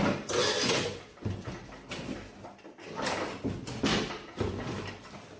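Plastic rear fender shroud of a Craftsman DLT3000 riding mower being wiggled and pulled off the frame: plastic scraping and rattling, with sharp knocks about a second in and again around three and four seconds in.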